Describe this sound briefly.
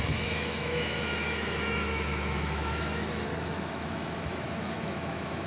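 Diesel engine of heavy construction machinery running steadily.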